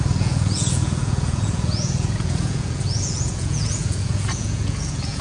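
About half a dozen short, high-pitched chirps, mostly quick upward or up-and-down glides, scattered over a steady low rumble.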